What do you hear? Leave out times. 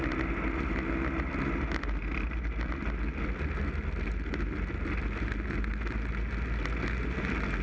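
Snowmobile engine running steadily at speed, with heavy wind rumble on the microphone.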